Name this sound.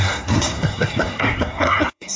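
bang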